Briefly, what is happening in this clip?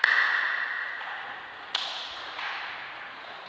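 Table tennis rally.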